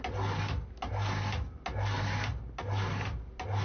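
Surface pump station's electric pump with a strange sound: its motor hum pulses on and off in quick succession, about once every three-quarters of a second. This is the rapid short-cycling that the owner puts down, most likely, to a failed membrane (bladder) in the pressure tank.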